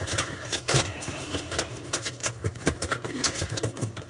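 Irregular clicks, taps and scrapes of a circuit board being worked loose and shifted inside the sheet-metal chassis of a Sky TV receiver box, with a sharper knock about a second in.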